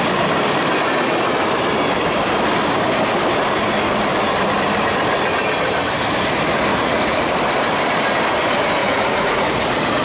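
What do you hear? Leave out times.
Freight train cars (covered hoppers and boxcars) rolling past close by, their steel wheels clattering steadily over the rail joints, with a faint high wheel squeal at times.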